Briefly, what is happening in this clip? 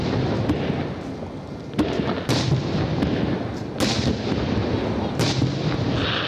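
Aerial fireworks shells bursting overhead.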